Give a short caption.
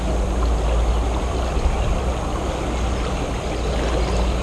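Creek water flowing steadily past a culvert, with a low rumble underneath.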